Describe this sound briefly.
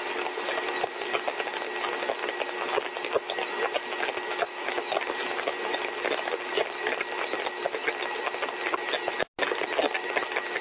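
Single-stage axial compressor rig (rotor and stator) running steadily at full design speed: a constant mechanical hum with two steady tones, one low and one high, and a stream of small clicks.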